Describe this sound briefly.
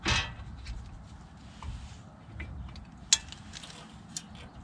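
Brake caliper being fitted over a front disc brake rotor: scattered metal clicks and knocks of the parts being handled.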